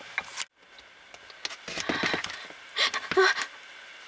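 Handling noise: light clicks and rustling as dolls and props are moved about, with two short breathy bursts near the end.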